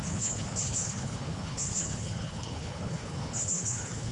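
Outdoor ambience: a low steady rumble with short, high-pitched chirps in small clusters of two or three, coming about half a second in, around two seconds and just before four seconds.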